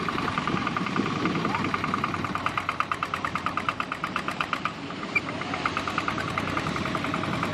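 Kubota RT120 walking tractor's single-cylinder diesel engine running steadily with a rapid, even chug while pulling a trailer loaded with rice sacks.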